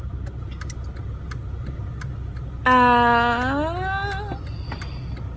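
Car turn-signal indicator clicking about twice a second over the steady low hum of the engine in the cabin. About two and a half seconds in, a woman hums one long note that rises at the end.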